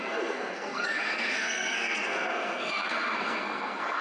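Indoor futsal game in a gymnasium: players shouting across the court, with the ball being kicked and knocking on the floor, all echoing in the large hall. Two drawn-out calls, about a second each, come about a second in and near the end.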